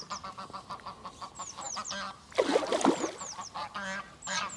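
Birds calling: honking waterfowl, loudest about halfway through, with short falling chirps from small birds higher up.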